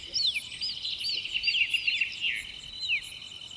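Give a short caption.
Nature ambience of many birds chirping and singing over a steady trill of crickets or other insects.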